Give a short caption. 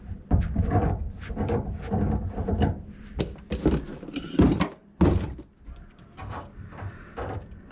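Knocking and clattering as a drain-cleaning cable and tools are handled at an opened kitchen sink drain.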